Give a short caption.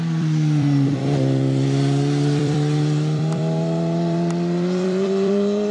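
A BMW four-cylinder superbike racing uphill at full throttle, its engine revving up and dropping back through gear changes and braking into bends, so the pitch climbs and falls again and again.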